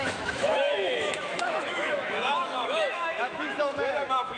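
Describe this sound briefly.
Point-sparring bout: thumps of fighters' feet and kicks on foam mats, with men shouting instructions throughout.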